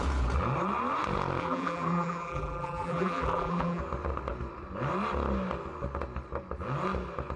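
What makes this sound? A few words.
car exhaust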